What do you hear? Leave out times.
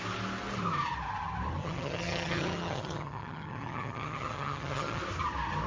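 Car doing a burnout, its tires squealing continuously while the engine revs rise and fall in repeated waves.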